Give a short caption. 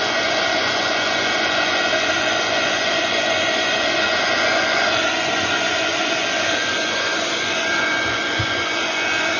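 Handheld craft heat gun running continuously: a steady blowing hiss with a constant whine from its fan, drying wet collage medium on paper.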